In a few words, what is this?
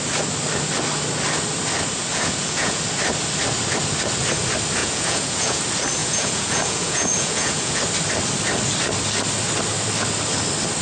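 dog brush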